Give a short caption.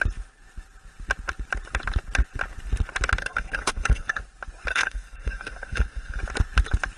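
Mountain bike ridden fast down a rough dirt forest singletrack: the bike rattles and clatters with a rapid, irregular run of knocks over the bumps, over a low buffeting rumble on the microphone.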